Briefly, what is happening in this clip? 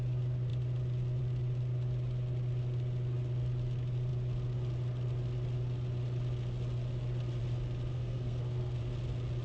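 1997 Chevrolet Corsa Wind's four-cylinder engine droning steadily at highway cruise, heard inside the cabin over wet-road and rain noise.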